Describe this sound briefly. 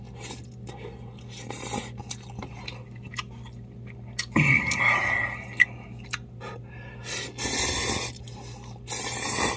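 A man slurping instant cup noodles and chewing them.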